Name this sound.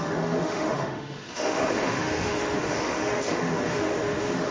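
angle grinder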